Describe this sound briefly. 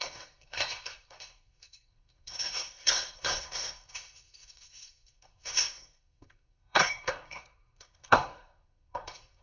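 Dishes and cutlery being washed by hand, clinking and knocking against each other in irregular clusters, some strikes with a short ring.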